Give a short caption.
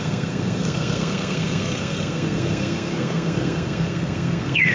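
Steady low hum that grows slowly louder.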